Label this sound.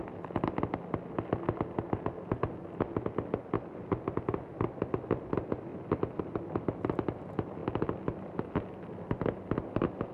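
fireworks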